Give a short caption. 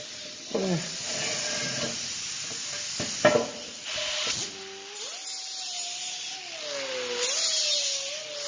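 A power tool spinning a Roloc bristle disc against the bare metal of a motorcycle fuel tank, brushing a swirl pattern into it. Its whine sags in pitch and recovers each time the disc is pressed in, over a scratchy hiss.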